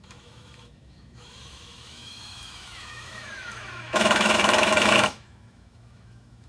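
A power tool runs in one loud burst of about a second, a fast mechanical buzz that starts and stops abruptly about two-thirds of the way through. Before it, a fainter sound rises and then falls in pitch.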